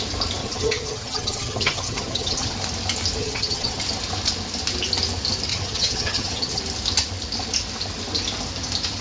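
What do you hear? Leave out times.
Flour-coated chicken wings frying in oil in a pan.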